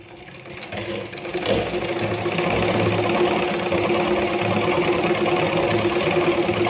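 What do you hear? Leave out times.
Black domestic sewing machine stitching through cloth.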